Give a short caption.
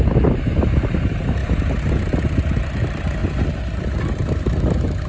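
John Deere 1130 tractor's three-cylinder diesel engine running steadily under load as it pulls a mounted plough through the soil.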